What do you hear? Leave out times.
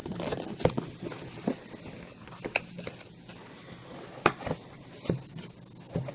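Handling noise from opening a cardboard box: a string of separate light taps, scrapes and rustles of cardboard and packing material.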